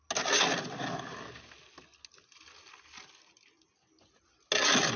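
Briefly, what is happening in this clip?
A hoe scraping and chopping through wet concrete in a metal wheelbarrow.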